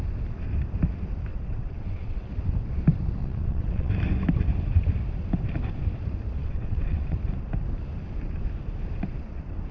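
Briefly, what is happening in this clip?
Wind buffeting the microphone, a steady low rumble over the lake.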